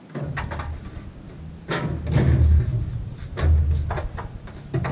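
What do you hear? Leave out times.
Irregular knocks, clunks and clicks of a water vending machine's fill-compartment doors and plastic water jugs being handled against it.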